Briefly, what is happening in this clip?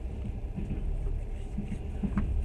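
Steady low rumble inside a standing train carriage, with faint, indistinct voices and occasional small knocks.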